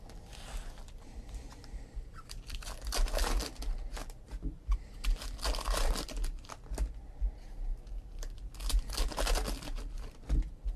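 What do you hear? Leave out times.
Foil trading-card pack wrappers crinkling and tearing as packs are opened by hand, with cards handled between.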